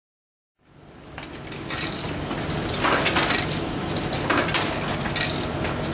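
Sharp clicks and light clatter from a drinks vending machine being operated by hand, over a steady background hiss; the sound starts about half a second in.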